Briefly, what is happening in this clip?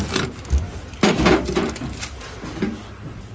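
Ceramic serving dishes being handled on a stacked store shelf: a dish is lifted off the stack and set back, giving a few short scrapes and knocks.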